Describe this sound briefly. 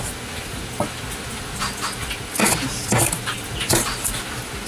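Chef's knife chopping red bell pepper on a wooden cutting board.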